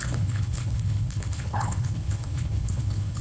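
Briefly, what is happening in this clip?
Rabbit chewing leafy greens and herb stems: faint, quick crunching clicks over a steady low hum.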